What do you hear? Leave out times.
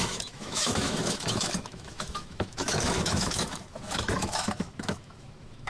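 Loose scrap steel pieces clattering and clinking against each other as they are rummaged through and pulled out of a plastic bin, in repeated short clatters.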